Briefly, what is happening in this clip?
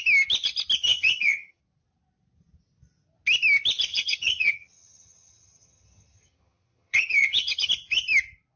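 Orange-headed thrush (anis merah) singing in full voice.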